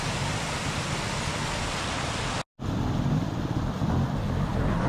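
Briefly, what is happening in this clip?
A flooded beck rushing over rocks, with wind on the microphone, and a trials motorcycle engine revving up and down as the bike is ridden up through the water.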